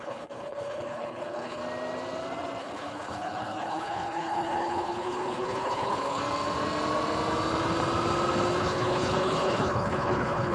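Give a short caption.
Sur-Ron X electric dirt bike's motor and drivetrain whining while being ridden.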